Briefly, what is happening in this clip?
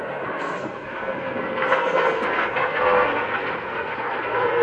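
Piston engine of an aerobatic propeller plane droning steadily and loudly.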